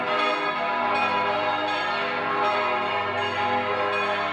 Aarau, Kirchplatz, Maienzug Schweiz - Maienzug Churchbells
After the Maienzug the bells of the church are tolling for a long time.
1 July 2016, 09:00